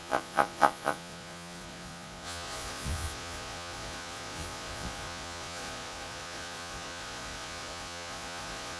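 Six quick, ringing knocks, about four a second, tapping a wooden 2x4 joist to seat it level under a spirit level. Then a few dull low thuds as fieldstones are pressed into wet mortar.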